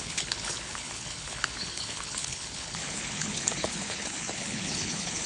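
Steady rain falling, with individual drops ticking close by at irregular moments.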